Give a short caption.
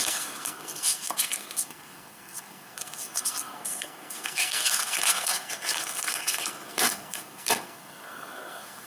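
Thin white plastic window-blind slats and cut plastic plant labels being handled: irregular clicks, taps and rustling as the strips knock and slide against each other.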